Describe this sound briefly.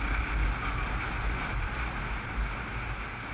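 Dual-sport motorcycle engine running under way, its pitch climbing in short runs several times as the rider accelerates and shifts, under heavy wind rumble on a helmet-mounted camera microphone.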